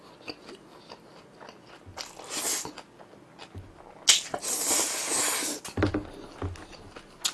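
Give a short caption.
Eating close to the microphone: slurping and chewing a mouthful of spicy, chewy jjolmyeon noodles eaten with pork cutlet. Several short slurps.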